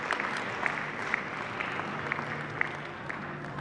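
Audience applause, the claps thinning out and dying away toward the end.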